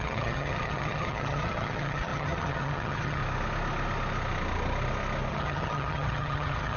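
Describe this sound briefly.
Tractor engine running steadily while it powers a front loader digging and lifting manure.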